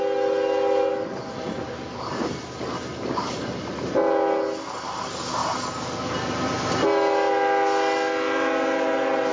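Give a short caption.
CSX GE Evolution Series diesel locomotives, with GEVO-12 engines, hauling a tank-car train.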